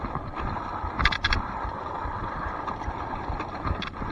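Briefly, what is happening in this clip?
Off-road scooter rolling over a gravel-filled paving grid: a constant rumble and rattle from the tyres and frame on the rough surface, with a few sharp knocks from bumps.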